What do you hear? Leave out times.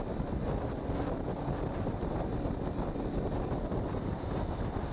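Motorcycle ridden at speed with wind rushing over the microphone and the engine running steadily underneath.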